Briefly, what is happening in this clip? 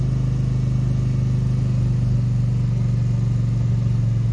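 Dirt bike engine.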